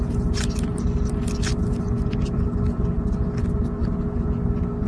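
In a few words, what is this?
fruit pulp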